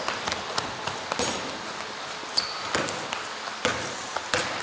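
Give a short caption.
A basketball bouncing and being handled on a hardwood gym floor, a string of irregular sharp knocks, with a few short high-pitched sneaker squeaks, in a large gymnasium.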